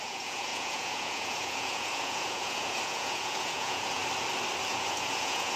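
Steady rain falling in a thunderstorm, an even, constant hiss with no thunder.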